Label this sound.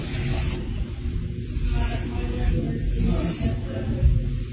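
marker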